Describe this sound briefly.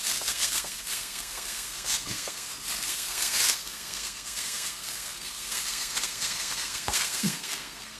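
Thin plastic bags crinkling and rustling in irregular bursts as a kitten plays in them.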